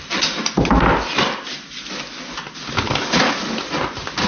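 Blue painter's tape being pulled off the roll and pressed by hand onto a wooden cabinet face frame, with a loud thump about a second in and light crackling of tape near the end.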